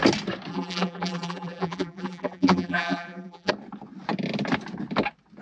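Wiring and plastic dash trim being handled as cables are fed through behind the dashboard: irregular rustling and scraping with a few sharp clicks.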